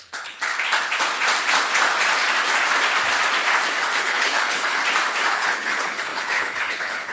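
Audience of seated guests applauding. The applause starts suddenly just after the start, holds steady and dies away near the end.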